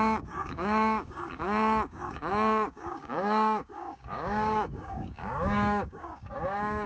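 Cattle mooing in a rapid, even series: about eight moos, roughly one a second, each rising and then falling in pitch.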